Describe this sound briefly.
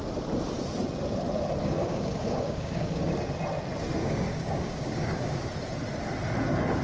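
Wind buffeting the microphone: an uneven low rumble that swells and eases.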